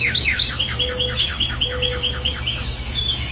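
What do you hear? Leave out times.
Songbirds singing at dusk.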